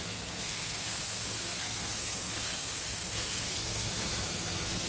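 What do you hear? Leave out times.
Steady loud hiss of steam inside the cab of the Disneyland Railroad steam locomotive Ward Kimball as it rolls out along the track, with a low steady rumble underneath.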